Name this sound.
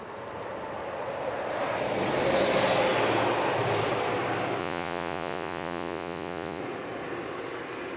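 vehicle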